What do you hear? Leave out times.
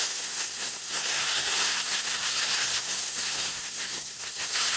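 Gas torch flame hissing steadily as it heats a copper transmission line's flange to flow silver solder.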